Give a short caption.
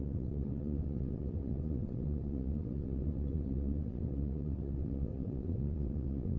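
Airbus A320 cabin noise during the climb: a steady, loud low rumble of engines and airflow, with a faint steady hum over it.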